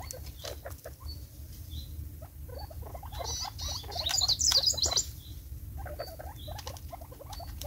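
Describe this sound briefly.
Natal spurfowl pecking seed from a plastic bottle feeder on a wooden stump: an irregular patter of small clicks and taps from beaks and feet.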